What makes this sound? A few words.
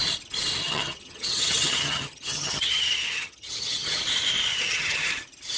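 wood lathe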